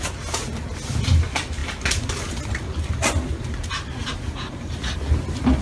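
Shih Tzu puppy panting and scrabbling about, its claws clicking on a wooden floor in many quick, irregular ticks.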